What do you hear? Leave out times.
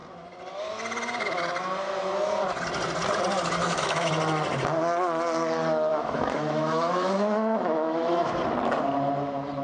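A rally car's engine at full throttle.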